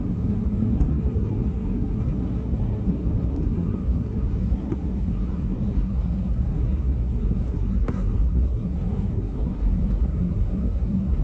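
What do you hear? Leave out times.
Cabin noise of an Airbus A320neo taxiing in after landing, heard inside the cabin: a steady low rumble from the idling engines and rolling wheels, with a constant low hum over it.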